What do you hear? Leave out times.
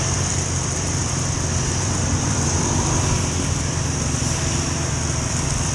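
Small motorcycle engine running steadily under way, with road and wind noise.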